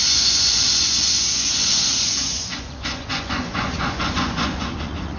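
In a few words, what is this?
steam locomotive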